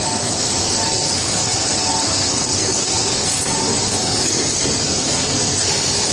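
Steady machinery noise of a running snack-food production line, including a three-layer belt dryer's fans and conveyor drive motors: a dense constant hum with a steady high whine over it.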